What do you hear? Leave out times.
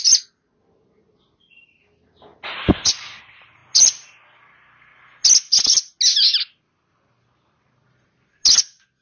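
Olive-backed sunbird calling.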